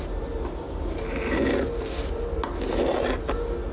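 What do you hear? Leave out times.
Uni-ball fine-tip pen scratching across textured sketch paper in about four separate strokes, with a couple of sharp ticks as the tip touches down.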